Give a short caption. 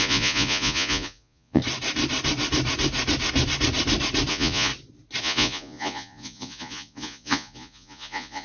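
Hand sanding a screwdriver with sandpaper in quick back-and-forth rubbing strokes.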